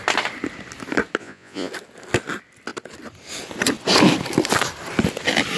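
Cardboard speaker box and plastic packaging being handled and opened: irregular rustling and scraping with a few sharp knocks.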